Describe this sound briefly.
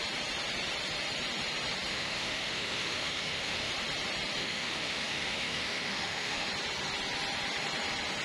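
Sawmill band saw running steadily: a constant, unbroken hiss that does not rise or fall.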